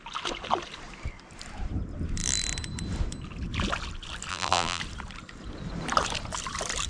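A hooked smallmouth bass splashing and thrashing at the water's surface as it is reeled toward the bank, in several short bursts of splashing between about two and a half and seven seconds in.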